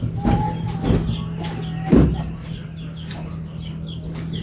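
A sharp wooden knock about two seconds in, with creaks before it, as a kitchen door is opened. Short, high bird chirps repeat throughout, over a steady low hum.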